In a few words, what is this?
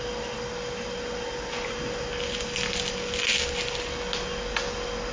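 bread roll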